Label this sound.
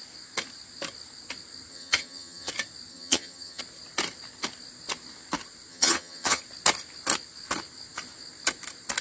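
hoe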